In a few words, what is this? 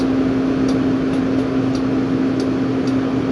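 drilling rig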